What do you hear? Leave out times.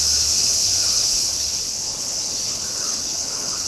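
Steady high-pitched chorus of cicadas.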